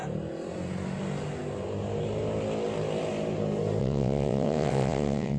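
A motor vehicle engine running and revving up, its pitch slowly rising and growing louder, then cutting off abruptly near the end.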